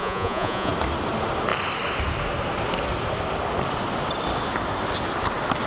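Handballs bouncing on a sports hall floor over a steady, loud background noise, with a few sharp clicks.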